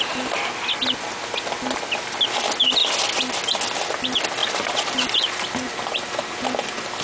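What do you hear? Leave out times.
A brood of about a dozen newly hatched Barred Rock and Rhode Island Red chicks peeping, with many short high chirps scattered throughout.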